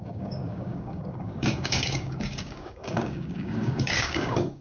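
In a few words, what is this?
toy car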